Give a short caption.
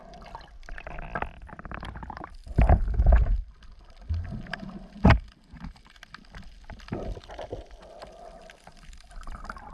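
Water noise picked up by an underwater camera, swelling and fading in uneven surges, with scattered sharp clicks.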